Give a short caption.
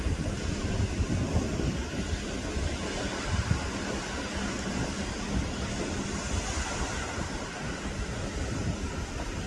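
Small waves washing onto a sandy beach as a steady hiss, with gusty wind rumbling on the microphone.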